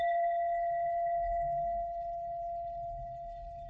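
A single bell-like chime struck once just after the start, a clear ringing tone with a couple of higher overtones, sustaining and slowly fading.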